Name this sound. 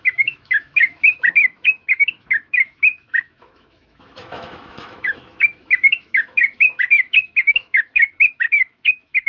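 bulbul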